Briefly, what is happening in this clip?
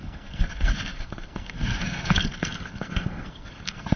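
Irregular knocks and bumps with short bursts of splashing as a trout is handled in a rubber-meshed landing net at the water's surface.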